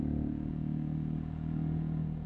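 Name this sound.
motorcycle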